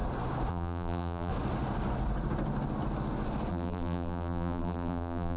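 Chevrolet Caprice Classic's stock small-block V8 running steadily while cruising, heard from inside the cabin over steady road and wind noise through the cracked windows.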